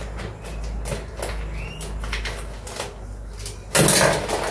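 Scissors snipping open a plastic rice bag, with faint clicks and crinkles, then a short, louder rustle of the plastic bag about four seconds in.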